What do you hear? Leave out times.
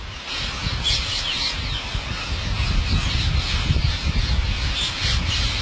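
A large flock of rose-ringed parakeets screeching, many shrill calls overlapping into a continuous din.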